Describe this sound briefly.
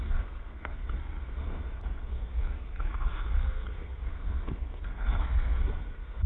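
Kayak being paddled with a wooden Greenland paddle.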